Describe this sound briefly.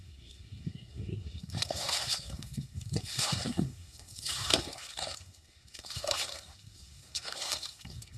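Muddy water sloshing and splashing as hands and a bowl dig and scoop in a shallow mud pond.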